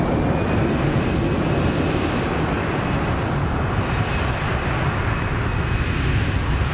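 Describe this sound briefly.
Jet engines of an Airbus A320-family airliner spooling up on the runway for the takeoff roll.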